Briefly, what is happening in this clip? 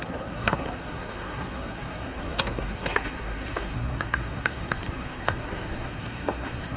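Aquarium box filter running on air lift.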